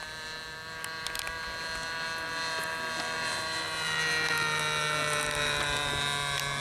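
RC model airplane engine buzzing in flight, a steady whine made of many tones that grows louder about four seconds in, its pitch sinking slightly as it does.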